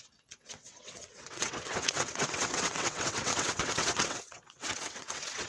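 Clear plastic zip-top bag crinkling as a hand rummages inside it to draw a name: a dense run of small crackles for a few seconds, a brief pause, then a little more crinkling.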